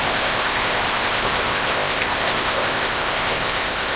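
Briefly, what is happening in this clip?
Steady rain falling.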